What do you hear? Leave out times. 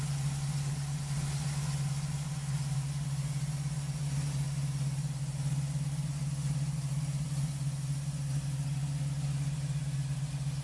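Chevrolet small-block V8 of a 1981 Camaro Z28, rebuilt with a Crane 3/4 race cam, idling steadily.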